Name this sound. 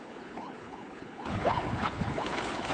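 water splashing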